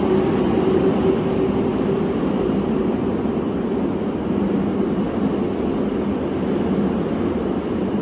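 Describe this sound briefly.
Subway train pulling out of an underground station, its electric traction motors giving a whine that slowly rises in pitch as it accelerates.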